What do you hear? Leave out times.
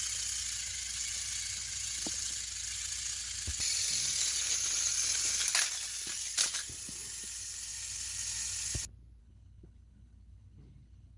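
Two battery-powered Thomas & Friends toy engines pushing against each other on plastic track: their small electric motors and gears run loudly with a ratcheting clatter.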